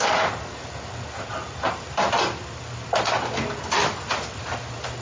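Tools being handled and picked up off a work surface: about six short clunks and scrapes spread over a few seconds, over a steady low hum.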